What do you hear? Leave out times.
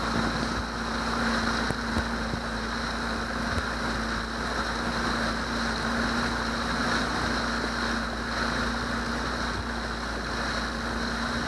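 Johnson 90 hp V4 two-stroke outboard running steadily, driving the boat along.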